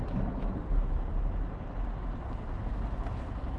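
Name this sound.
car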